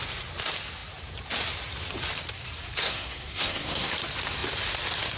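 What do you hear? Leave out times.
Footsteps and rustling through dense undergrowth of ferns and shrubs, with irregular sharp crackles and snaps of stems and twigs as the plants are pushed aside.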